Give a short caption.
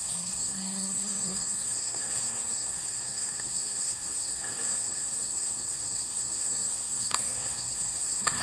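Insects trilling steadily.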